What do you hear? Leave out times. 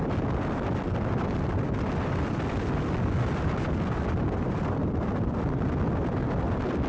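Strong wind blasting across the microphone in a steady, loud rush of noise, the inflow wind close to a large dust-filled tornado.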